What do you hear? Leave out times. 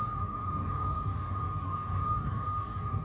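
Kobelco ED160 excavator's diesel engine running steadily.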